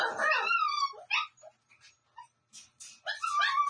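Dogs yipping and whining in short, high-pitched calls that slide down in pitch. The calls thin out to a few scattered yips after about a second, then pick up again near the end.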